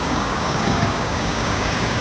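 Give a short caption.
Diesel engine of a loaded dump truck running as it drives away and passes below, heard over a steady din of port traffic and machinery.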